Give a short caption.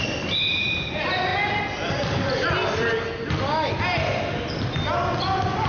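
Basketball shoes squeaking on a hardwood gym floor and a basketball bouncing during play, with players' shouts echoing in a large gym. Short high squeaks come in several clusters.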